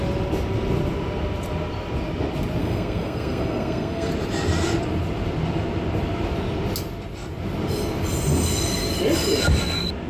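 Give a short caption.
Kawasaki-built New York City subway car running through a tunnel: a steady rumble of wheels on rail with thin wheel squeal that slowly shifts in pitch.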